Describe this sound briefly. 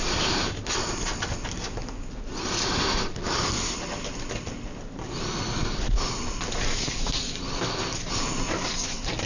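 Hands sliding a soft tape measure along a large vinyl desk pad: intermittent rustling and scraping, with a few light knocks.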